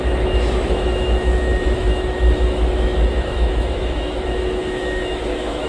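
Hankyu electric train rumbling in an underground station, loudest in the middle, over a steady hum.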